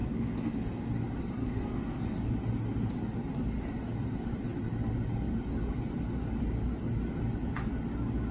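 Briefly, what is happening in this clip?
JR 205 series electric commuter train rolling along the station tracks: a steady low rumble of wheels and traction motors, with a few sharp clicks from the rails.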